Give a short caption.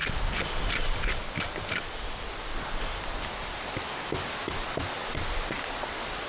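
Hatchet chopping wood on a wooden chopping block.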